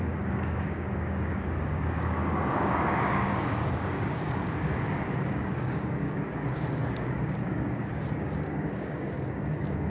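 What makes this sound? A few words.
background hum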